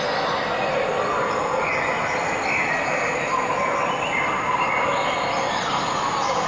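Steady outdoor insect chorus: a continuous high hiss with a few faint held tones drifting through it.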